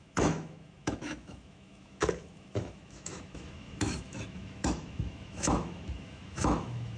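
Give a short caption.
Kitchen preparation sounds.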